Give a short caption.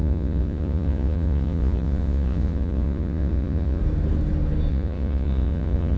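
Car driving along a road, heard from inside the cabin: a steady, even rumble of engine and road noise.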